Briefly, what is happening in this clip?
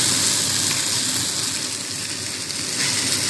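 Fried rice sizzling in a pot while it is stirred and turned with a spatula: a steady frying hiss.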